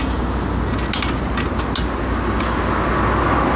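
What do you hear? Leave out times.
Scattered sharp clicks and clacks of a folding electric bicycle's frame battery being handled: lock, latch and plastic casing knocking as the battery is unlocked and drawn up out of the frame.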